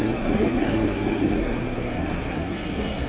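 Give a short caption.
Metro train arriving at a station platform and slowing to a stop.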